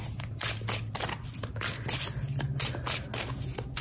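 A deck of tarot cards being shuffled by hand: a quick, irregular run of card riffles and slaps, several a second.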